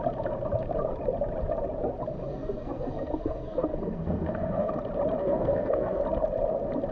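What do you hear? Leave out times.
Underwater ambience: a steady, muffled water rush with gurgles and occasional low thumps.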